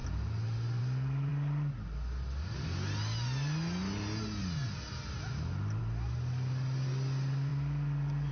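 An off-road sprint car's engine under hard throttle. The revs climb, cut off sharply about one and a half seconds in, rise and fall again, then climb slowly and steadily through the rest.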